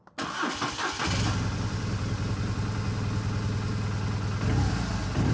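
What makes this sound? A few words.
motorcycle engine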